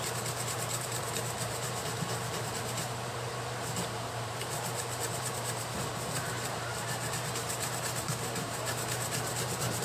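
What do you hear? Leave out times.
Steady electrical hum and fan noise at a workbench, with a few small clicks and knocks from a circuit board and tools being handled.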